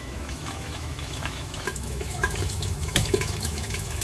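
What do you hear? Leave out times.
Steel pot of vegetable stew simmering on the stove: a steady watery bubbling over a low hum, with scattered light clinks of a ladle and lid against the pot.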